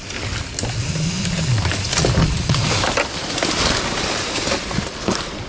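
Climbing rope sliding through a mechanical rope descender during a controlled descent, a steady rasping friction hiss with many small clicks and creaks from the rope and hardware.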